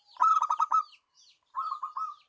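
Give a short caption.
Zebra dove (perkutut) cooing.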